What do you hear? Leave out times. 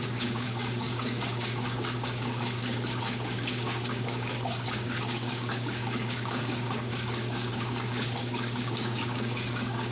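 Washing machine running: a steady motor hum under the even rush of water moving in the machine.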